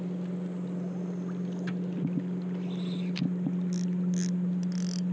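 Steady low drone of a motorboat engine running on the river. A few sharp clicks come in the middle, and brief rustling near the end as a spinning reel's line is handled.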